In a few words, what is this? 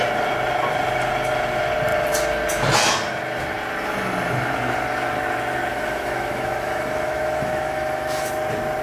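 wooden beam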